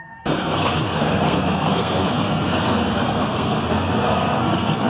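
Tornado wind blowing hard across the microphone: a loud, steady rush of noise that starts suddenly about half a second in.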